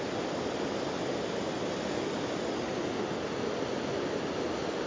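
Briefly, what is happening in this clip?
Whitewater rapid on a mountain river, rushing steadily over and around boulders in a dense, even wash of water noise. The rapid is a class IV.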